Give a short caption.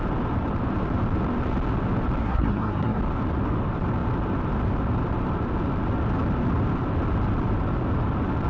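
Steady road noise of a car travelling at highway speed, heard from inside the cabin: an even rush of tyres and engine with a faint steady hum running through it.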